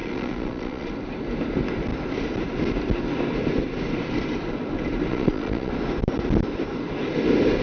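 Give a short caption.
Skis sliding and turning on groomed, packed snow at speed.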